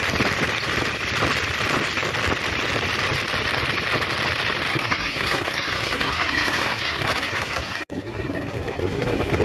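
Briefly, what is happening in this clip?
Passenger train running along the track at speed, heard from on board.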